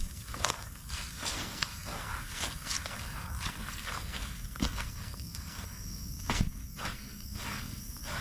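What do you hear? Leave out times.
Footsteps crunching on sand and dry leaf litter at an irregular walking pace.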